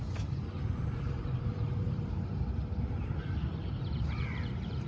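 Steady low outdoor background rumble, with a few faint bird chirps and a short call about three to four seconds in.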